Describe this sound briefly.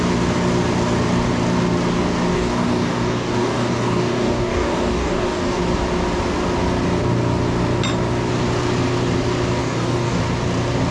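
Nyle L200 Pro dehumidification kiln running, its circulation fans and blower giving a steady hum with several steady tones, with the heat on and the compressor off.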